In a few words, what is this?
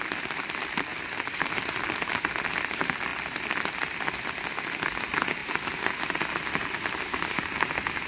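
rain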